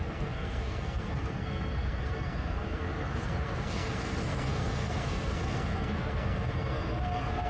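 Front-loader garbage truck's diesel engine idling: a low, steady rumble.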